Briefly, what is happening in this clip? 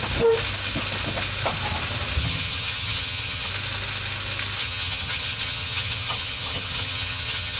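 Fried rice sizzling steadily in a pan as it is stir-fried.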